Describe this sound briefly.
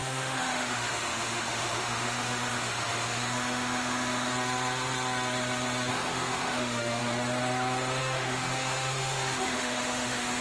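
Simson Star moped's 50 cc two-stroke single-cylinder engine held at high, steady revs while the rear tyre spins in a burnout.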